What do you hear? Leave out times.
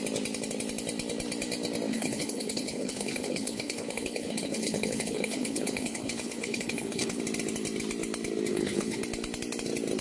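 Chainsaw engine running steadily at an even speed, with a few brief dips.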